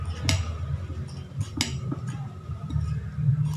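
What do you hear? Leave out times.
Metal spoon stirring and scraping sticky glue slime in a ceramic bowl.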